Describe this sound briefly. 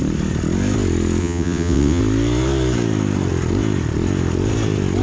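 Dirt bike engine revving hard.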